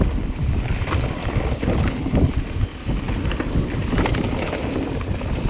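Mountain bike riding down a rough trail: wind rushing over the chest-mounted microphone, tyres rumbling over dirt and stones, and frequent knocks and rattles from the bike.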